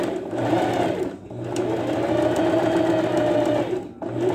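Electric domestic sewing machine stitching fabric. It runs in three spells with brief stops between them, its pitch rising and falling as the speed changes.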